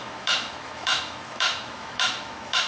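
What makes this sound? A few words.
metronome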